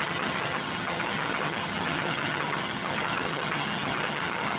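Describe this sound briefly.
A CC 201 diesel-electric locomotive (GE U20C) hauls a long container freight train close past.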